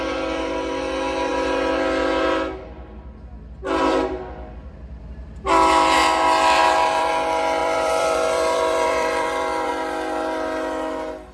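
Union Pacific diesel locomotive's air horn sounding a chord in the grade-crossing warning pattern: a long blast ends about two and a half seconds in, a short blast follows about a second later, then a long blast of about six seconds stops shortly before the end. A low, steady train rumble runs underneath.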